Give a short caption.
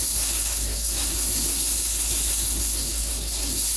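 Butter sizzling as it melts in a hot cast-iron skillet: a steady hiss, with a couple of faint ticks.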